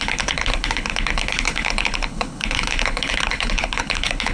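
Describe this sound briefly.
Fast, continuous typing on a MechMini2 40% mechanical keyboard with lubed Holy GSUS tactile switches (Halo Clear stems in GSUS housings), a brass plate, MT3 keycaps and MK Ultra foam between the PCB and plate and in the case. It gives a dense stream of keystroke clacks with a few short pauses.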